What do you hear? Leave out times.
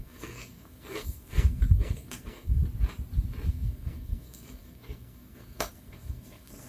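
A mouthful of thin, crisp Cheez-It Snap'd cheese crackers being chewed.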